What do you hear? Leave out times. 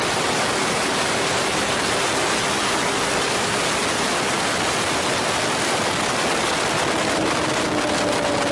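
Sport motorcycle riding at speed, heard from on the bike: heavy wind rush over the microphone with the engine's hum underneath.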